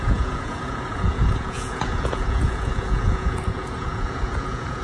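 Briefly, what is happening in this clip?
Outdoor background noise: a low rumble that swells a few times.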